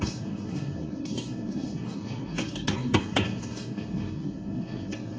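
Light clicks and taps of chopsticks and utensils against bowls and dishes at a meal, clustered about two and a half seconds in, over a steady low hum.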